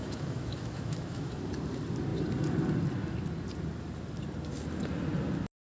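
Steady low outdoor rumble with faint scattered clicks, cut off abruptly to dead silence near the end.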